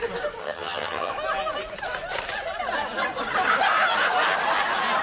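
Studio audience laughing, many voices at once, swelling louder about halfway through.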